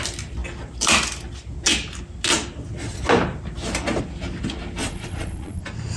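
Handling noise from hands-on work: about four sharp clicks and knocks in the first half, with fainter rustling between them.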